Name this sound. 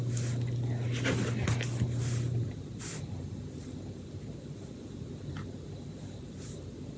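handling noise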